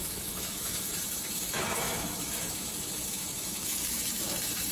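Chicken breast sizzling faintly and steadily in a hot stainless-steel pan, with a single metal clank a little under two seconds in as the pan is set onto the oven rack.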